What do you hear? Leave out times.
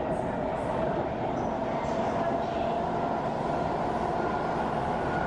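Inside an SMRT C151 metro car under way in a tunnel: a steady rumble of wheels on rail, with a faint motor whine that drifts slowly up in pitch.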